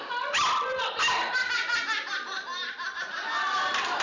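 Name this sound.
dog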